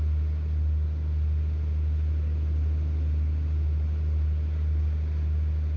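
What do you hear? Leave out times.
Steady low hum of a stationary diesel train idling at the platform, running evenly without revving.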